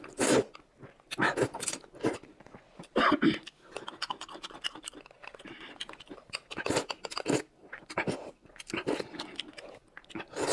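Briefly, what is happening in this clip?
Eating sounds close to the microphone: wide noodles slurped up and chewed, with irregular crunching and short clicks.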